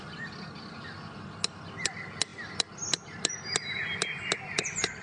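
A metal stake being hammered into hard ground, sharp metallic strikes at about three a second, starting about one and a half seconds in. Birds chirp in the background.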